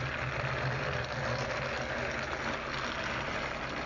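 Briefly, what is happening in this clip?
Battery-powered Trackmaster Royal Spencer toy train's small electric motor and gears whirring steadily as it runs along a wooden track.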